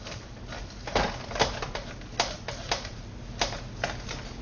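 Knife cutting a rib off a rack of smoked baby back ribs, with about six sharp knocks of the blade as it cuts through.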